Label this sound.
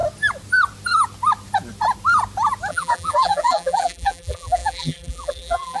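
puppy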